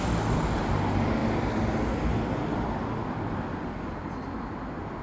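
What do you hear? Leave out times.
City street traffic.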